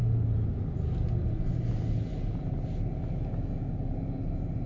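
Vehicle cabin noise while driving slowly: a low engine and road rumble, with a steady engine hum that drops away about two seconds in.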